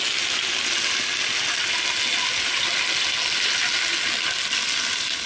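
Potatoes and spice masala in hot oil sizzling in a wok as water is poured in, a steady hiss that dies away just before the end.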